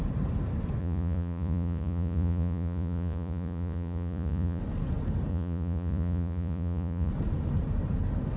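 Steady low rumble of a Kia car driving, heard from inside the cabin.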